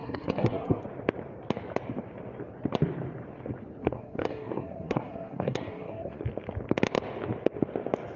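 Fireworks going off: many sharp bangs and crackling pops in irregular succession, several a second.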